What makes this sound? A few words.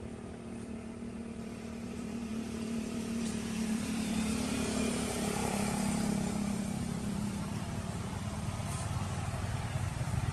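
engine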